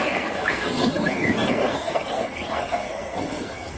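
Electric RC monster truck driving over paving blocks: its motor whines up and down in pitch over the tyre noise as the throttle changes. The sound fades as the truck drives away.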